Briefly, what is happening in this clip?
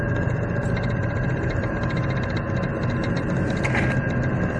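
Steady low background hum.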